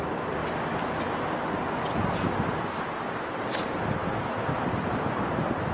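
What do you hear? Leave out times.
Steady outdoor noise with indistinct voices of people talking in the background.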